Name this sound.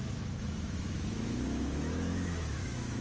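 ATV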